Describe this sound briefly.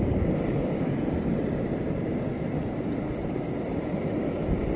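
Steady rushing of a small stream spilling over rock cascades, with occasional low thumps.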